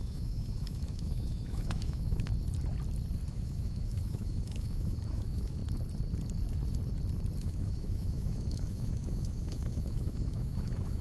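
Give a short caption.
Wood campfire burning: a steady low rumble of the flames with sparse sharp crackles and pops from the burning wood.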